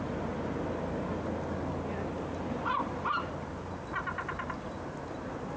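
Ruddy turnstones calling over a steady background hiss: two sharp, loud calls about three seconds in, then a fast rattling chatter of about six clipped notes.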